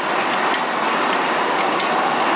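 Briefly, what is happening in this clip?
Steady running-machinery noise fills the workshop, with small scattered metallic clicks of a wrench working nuts on a steel flange.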